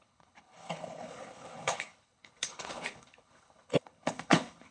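Merchandise and packaging being handled in a box: rustling and a few scattered knocks and clatters as items are lifted out, the sharpest knock a little after four seconds in.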